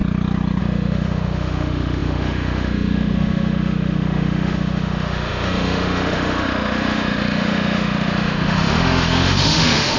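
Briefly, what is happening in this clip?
Gas-powered string trimmer running and cutting grass, its engine speed rising and falling again and again as the throttle is worked.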